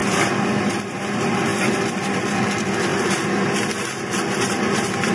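Aluminium foil crinkling and rustling as it is folded by hand around a rack of pork ribs.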